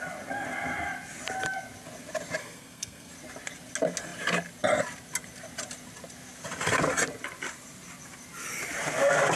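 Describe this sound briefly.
Several sharp knocks and rustles of a phone being handled.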